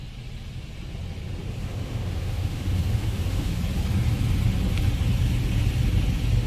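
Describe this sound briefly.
DDI Robowash touchless car wash heard from inside the car.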